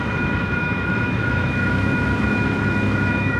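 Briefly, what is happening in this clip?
Level crossing alarm bells ringing steadily.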